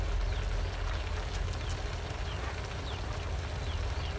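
Mushrooms and leafy greens simmering in a wok over a wood fire: a steady bubbling hiss with scattered small pops and crackles over a low rumble.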